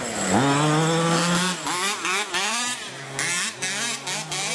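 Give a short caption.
Small two-stroke petrol engines of 1/5-scale off-road RC cars revving up and down as they race, several at once, their pitch rising and falling over and over.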